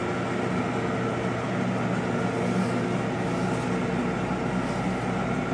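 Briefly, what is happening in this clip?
American Pacemaker engine lathe with a 10-horsepower motor, running under power with a steady mechanical hum of several pitched tones.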